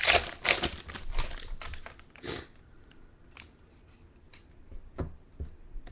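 Foil wrapper of a trading-card pack being torn open and crinkled for the first couple of seconds, then quieter short clicks and taps as the cards are handled and stacked.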